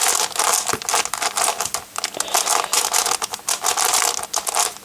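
Plastic layers of a QJ 4x4 Rubik's cube being turned quickly by hand: an uneven, rapid run of clicks and clacks. The cube turns very loosely.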